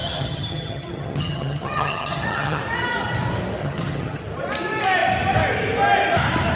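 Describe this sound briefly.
Basketball game in a reverberant gym.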